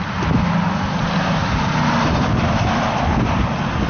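Narrow-gauge train drawing near, hauled by a W. G. Bagnell 0-4-0 saddle-tank steam locomotive. The sound of the train gets louder about half a second in as it approaches, with wind on the microphone.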